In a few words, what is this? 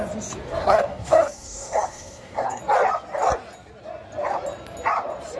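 dog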